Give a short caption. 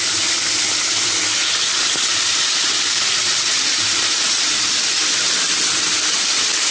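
A steady, even hiss, unchanging throughout.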